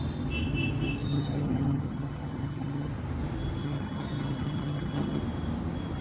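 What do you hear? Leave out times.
Steady low rumble of a running vehicle engine or road traffic in the background, with a few faint high-pitched tones over it.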